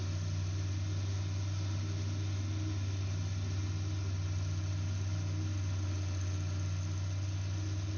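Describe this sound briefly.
International Harvester 806 tractor's six-cylinder diesel engine running steadily under load, pulling a forage harvester that is chopping corn and blowing it into a wagon.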